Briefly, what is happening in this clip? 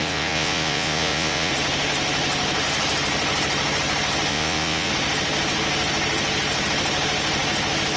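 Log band saw running steadily, its drive giving a low hum under an even mechanical din, with faint regular ticking.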